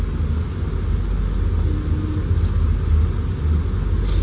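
Diesel passenger train heard from on board, its engine and running gear making a steady low rumble.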